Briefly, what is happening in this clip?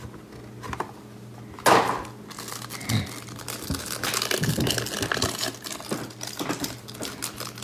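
Plastic wrapping on a trading-card hanger box and pack being torn open and crinkled by hand.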